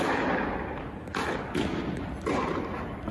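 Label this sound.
tennis ball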